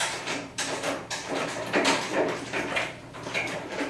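Irregular metallic clanks and rattles of tools and bolts being handled as the bearing bolts are taken out to drop a go-kart's rear axle.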